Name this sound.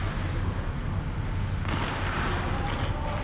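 ice skates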